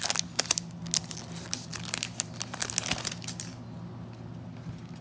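Foil trading-card pack wrapper crinkling sharply as the cards are pulled out of it; the crinkling stops about three and a half seconds in.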